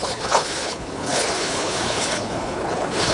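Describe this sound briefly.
Speed Queen commercial stack dryers running, their drums tumbling loads of clothes: a steady noise with a few light clicks and knocks.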